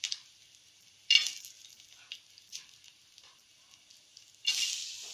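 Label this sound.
frying food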